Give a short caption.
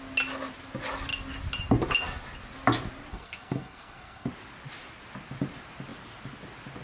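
Clatter of food preparation: scattered clinks and knocks of crockery, a large metal basin and a spoon against a cut-glass bowl.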